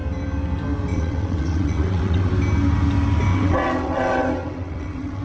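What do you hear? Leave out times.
Train passing close by: a loud low rumble that starts suddenly.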